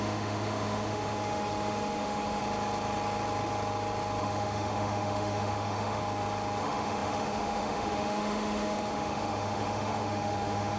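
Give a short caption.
A 1973 Caravelle fishing boat's rebuilt engine running under way.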